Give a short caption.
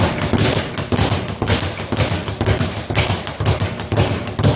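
Speed bag being punched in a fast, continuous rhythm, rattling against its rebound platform.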